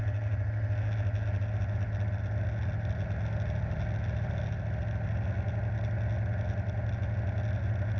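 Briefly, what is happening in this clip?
Multirotor drone's motors and propellers buzzing steadily, heard from the camera on board.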